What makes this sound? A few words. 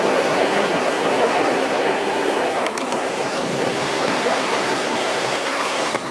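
ocean waves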